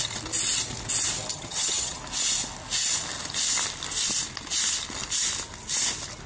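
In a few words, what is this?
footsteps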